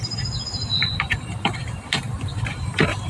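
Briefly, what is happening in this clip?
A handful of sharp, irregular clicks and taps from hands working the plastic tail light housing and its screws.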